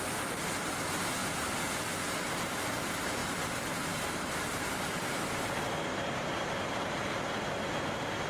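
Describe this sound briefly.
V/Line N class diesel-electric locomotive running under a steady, loud engine noise.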